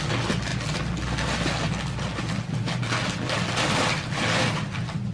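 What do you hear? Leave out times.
Christmas wrapping paper being torn and crinkled as a present is unwrapped.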